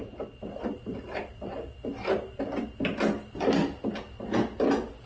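A glue squeegee scraping back and forth over an adhesive-coated patch on the wall of a hollow polyethylene tank, spreading the adhesive. Short scraping strokes, about three a second, grow louder from about two seconds in.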